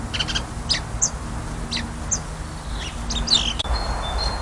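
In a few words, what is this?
songbird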